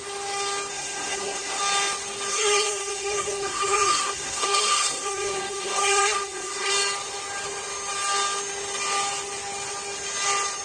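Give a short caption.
Eight-spindle CNC wood carving router running, its spindles cutting relief patterns into wooden panels: a steady high whine with overtones above it, and a rasping cutting noise that swells and fades over and over.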